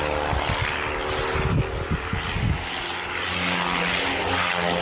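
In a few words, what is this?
propeller aircraft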